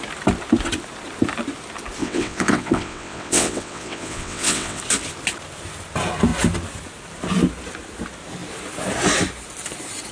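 Boots knocking and scuffing on wooden stairs while climbing down through a hatch into an underground cellar: irregular footfalls, one or two a second, with a few longer scrapes.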